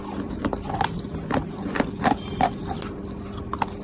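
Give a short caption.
Close-miked crunching and chewing of clay pipe pieces.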